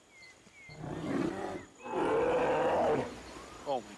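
A bear roaring twice: a shorter roar about a second in, then a louder, longer one.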